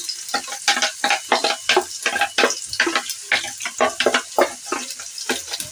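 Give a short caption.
A wooden spatula scraping and knocking blended pepper and onion out of a plastic bowl into a pot of hot oil, in quick, irregular strokes, with the paste sizzling as it lands.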